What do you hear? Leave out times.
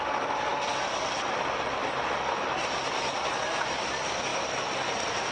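Steady running noise of a river passenger launch's engine under way at close range: an even mechanical rumble and rattle with no single event standing out.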